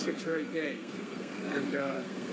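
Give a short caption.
A man's voice speaking, with a steady low hum beneath it.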